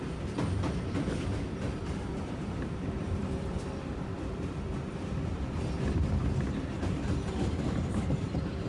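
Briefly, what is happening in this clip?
Riding inside a moving 7 line subway train on elevated track.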